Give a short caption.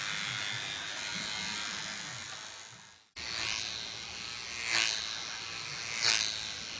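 Small electric motor and propeller of a battery toy airplane, whirring loud and high-pitched.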